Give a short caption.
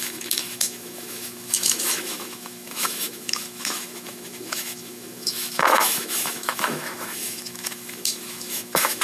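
Hands handling and fitting together the metal wheel and plastic parts of an Infinity Libra Beyblade: irregular clicks and snaps of the parts, with crinkling plastic.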